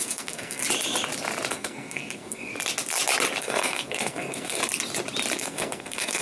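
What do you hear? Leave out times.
Foil wrapper of a Pokémon booster pack crinkling in the hands, in a run of irregular crackles.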